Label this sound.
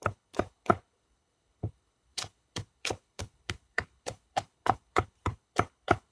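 wood chopping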